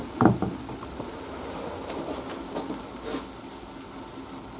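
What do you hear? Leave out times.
Crepe batter sizzling faintly in butter in a nonstick frying pan.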